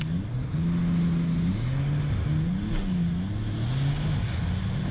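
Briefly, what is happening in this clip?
A 2018 Sea-Doo RXT-X 300 personal watercraft running under way: its supercharged three-cylinder Rotax engine, fitted with a Riva Racing free-flow exhaust, is loud and continuous.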